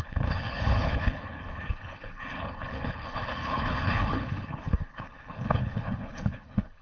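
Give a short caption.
Outboard motor running at slow trolling speed, its low hum mixed with wind buffeting the microphone.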